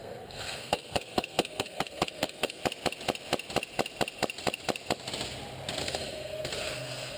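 Airsoft rifle firing a long, rapid string of shots, about five a second for some four seconds, each shot a sharp crack.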